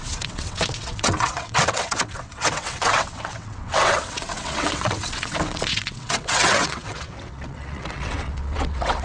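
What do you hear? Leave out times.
Hand tools working mud and roots off a crawler loader.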